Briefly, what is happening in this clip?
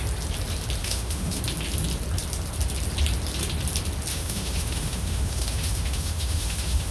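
Rain falling during a thunderstorm, with many small close ticks of drops hitting a surface over a steady low rumble.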